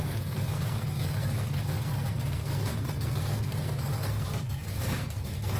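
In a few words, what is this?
monster truck engine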